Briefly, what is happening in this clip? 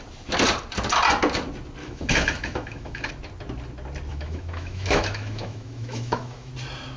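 Scattered knocks, bumps and clatter of household objects being handled and moved.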